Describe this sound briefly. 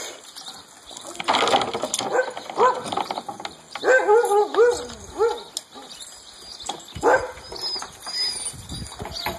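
Huskies in a sled dog yard giving short pitched calls, dog whines and yips, at scattered moments.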